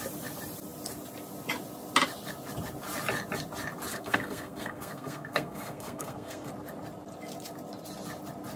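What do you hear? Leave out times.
Silicone spatula stirring and scraping black chickpeas and chopped vegetables around a nonstick frying pan.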